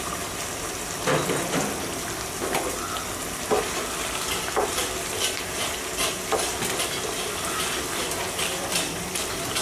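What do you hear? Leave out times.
Chicken in a thick yogurt-and-milk gravy simmering and sizzling in a nonstick pan as the gravy reduces, while a wooden spatula stirs it, scraping and knocking against the pan at irregular moments.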